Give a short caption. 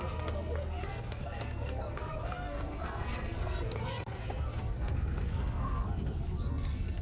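Several people talking at once nearby, overlapping voices with no clear words, over a steady low rumble.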